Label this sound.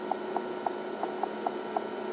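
transformer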